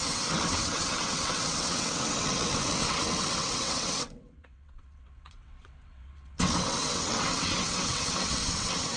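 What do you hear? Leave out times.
High-pressure water from a drain jetter's hand-held pressure gun hissing as it blasts down a sewer inspection riser, clearing fine tree roots from the junction.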